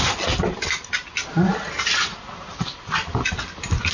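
Cardboard shipping box being handled: a string of faint, irregular knocks, clicks and rubbing sounds.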